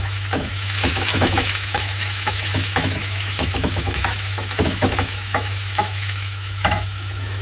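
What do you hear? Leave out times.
Diced carrots, green beans and spring onion sizzling in oil in a non-stick frying pan, stirred with a wooden spoon that knocks and scrapes against the pan.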